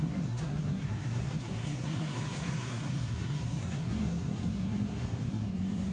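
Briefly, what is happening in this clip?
Small motor scooters running and riding past close by, their engines making a continuous, wavering drone.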